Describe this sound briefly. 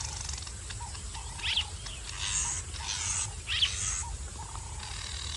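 A nocturnal chorus at a waterhole: many short, high chirping calls scattered throughout.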